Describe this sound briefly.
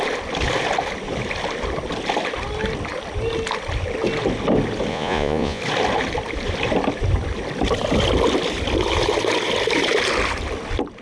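Canoe paddles dipping and pulling through lake water in irregular strokes, with splashes close by and water washing along the hull of a large multi-person canoe.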